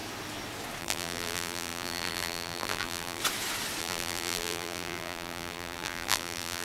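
Scissors snipping through red amaranth stems: a handful of sharp, short snips a second or two apart, over a steady background hiss.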